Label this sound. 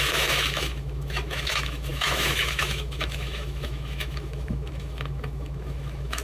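plastic packaging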